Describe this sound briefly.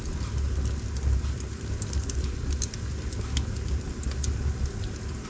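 Fire burning in a fireplace.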